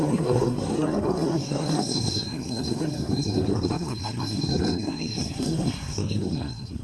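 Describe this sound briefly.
Heavy wind rumble on the microphone.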